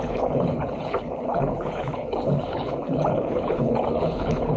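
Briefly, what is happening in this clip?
Water rushing and splashing along the hull of a Stealth 457 fishing ski as it is paddled downwind through open-sea chop, with the paddle blades dipping in at uneven intervals.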